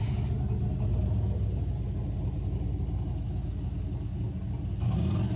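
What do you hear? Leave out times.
Lowered pickup truck's engine running loudly.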